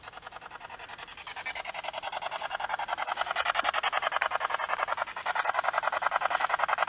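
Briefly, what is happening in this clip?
Spirit box sweeping through radio stations.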